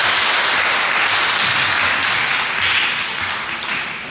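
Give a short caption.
Audience applauding.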